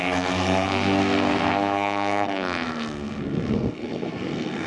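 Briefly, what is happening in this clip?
Racing motorcycle engines at high revs, the pitch climbing and falling again and again as the bikes accelerate down the straights and slow for the corners.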